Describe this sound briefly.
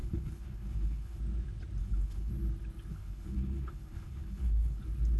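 Small open fishing boat at sea with a low steady rumble of wind and water against the hull. A few sharp knocks on the boat are heard as a weed-covered buoy rope is hauled aboard with a wooden boathook.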